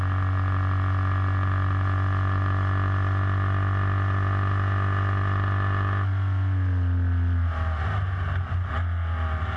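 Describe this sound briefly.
Formula Vee race car's air-cooled Volkswagen flat-four engine, heard onboard, pulling at full throttle with its pitch slowly climbing.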